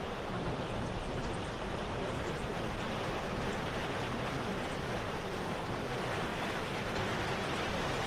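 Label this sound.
ocean waves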